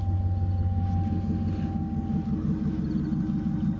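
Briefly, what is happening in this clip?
Turbocharged Lincoln Town Car's V8 running steadily at idle.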